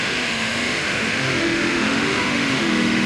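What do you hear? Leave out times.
A multi-engine modified pulling tractor with open exhaust stacks running flat out under load as it drags the sled.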